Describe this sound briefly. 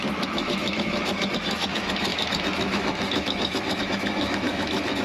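Electric anchor windlass running steadily: its motor hums while the chain links rattle over the gypsy in a fast, even clatter.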